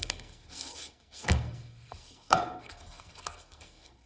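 Thin white cardboard box being opened by hand: paper flaps rustling and sliding against each other, with two sharp knocks about one and a half seconds in and again a second later.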